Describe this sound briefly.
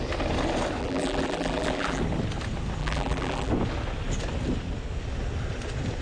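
Wind buffeting the microphone as a mountain bike rides fast down a dusty dirt trail, with a steady rush of tyres on loose dirt and scattered clicks and rattles from the bike over bumps.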